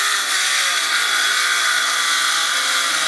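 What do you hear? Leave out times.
Cordless circular saw running and cutting through a timber board, its motor whine shifting in pitch as the blade loads in the wood.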